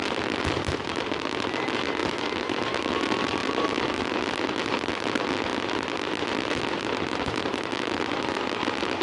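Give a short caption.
Fireworks display: a continuous rapid barrage of aerial shell bursts and crackle, with no pause.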